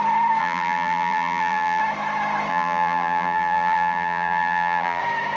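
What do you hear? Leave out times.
Car doing donuts on asphalt: the tyres squeal continuously while the engine is held at steady high revs.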